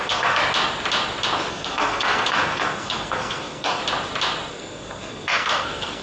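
Chalk writing on a blackboard: irregular short scratching strokes and taps as an equation is written out, a few strokes a second, with a sharper tap about five and a half seconds in.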